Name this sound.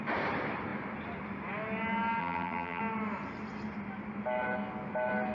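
cow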